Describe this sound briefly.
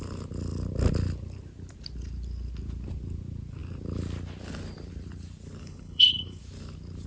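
Tabby cat purring close up as it is stroked, a steady low rumble.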